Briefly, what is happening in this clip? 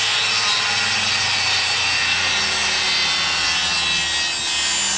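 Corded circular saw cutting through a thick beam of freshly sawn, still-wet timber.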